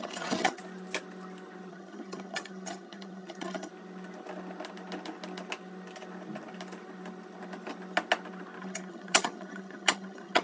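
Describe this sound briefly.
Scattered clicks and knocks of hard plastic parts being handled and fitted as a small wheel is attached to a plastic toy ride-on motorbike.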